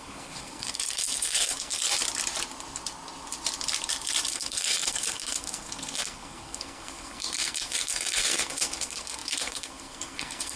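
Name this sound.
plastic wrapper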